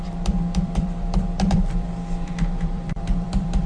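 Light, irregular clicks and taps of a pen stylus writing on a tablet surface, over a steady low electrical hum.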